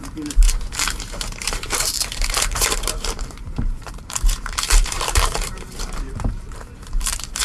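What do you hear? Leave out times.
Foil trading-card pack wrapper crinkling and tearing as it is ripped open and the cards are slid out, in a run of irregular rustles and crackles.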